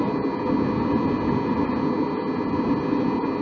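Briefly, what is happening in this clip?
Steady mechanical hum with an unchanging whine over a constant rushing noise.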